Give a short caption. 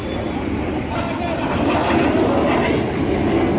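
Roadside traffic noise with vehicle engines running close by and people's voices talking over it.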